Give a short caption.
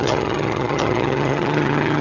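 1974 John Deere 140 garden tractor's single-cylinder Kohler engine running steadily as the tractor drives with its front blade mounted. Faint, regular light ticks recur through it.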